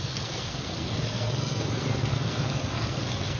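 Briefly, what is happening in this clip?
Cubes of taro flour cake (bột chiên) and eggs sizzling in hot oil in a wide black pan. A metal spatula scrapes and turns them.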